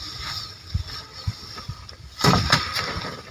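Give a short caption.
Sheaves of rice being beaten by hand against a wooden threshing rack, several people at once.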